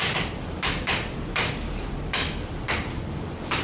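Chalk striking and writing on a chalkboard: about nine sharp taps at uneven intervals, some in quick pairs.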